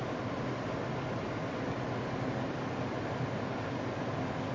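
A steady low mechanical hum with an even rush of air, unchanging throughout.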